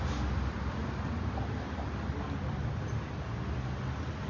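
Road traffic noise: a steady low rumble of passing vehicles with no single distinct event.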